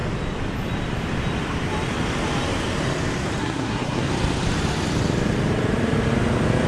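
Steady city street traffic noise. In the last couple of seconds one vehicle's engine grows louder and rises slightly in pitch as it comes closer.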